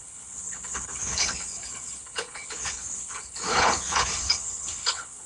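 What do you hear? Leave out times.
Metal clicks, knocks and scraping from adjusting and clamping the steel vise fence on the base of a Bosch GCO 220 cut-off saw, its hex bolts worked with a key and its vise screw turned by hand.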